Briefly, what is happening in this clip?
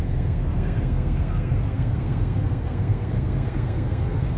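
Steady low rumble of a Thames Clipper river catamaran under way, with its engines and churning wake heard from the open rear deck.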